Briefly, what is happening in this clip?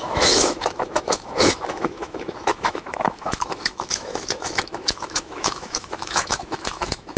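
A person eating noodles close to the microphone: repeated slurps and wet chewing with many small mouth clicks, coming in uneven bursts.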